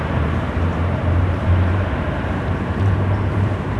new highway tunnel, Istanbul
new highway tunnel that runs several km long. Muharrem convinced the guard to let us walk in 100m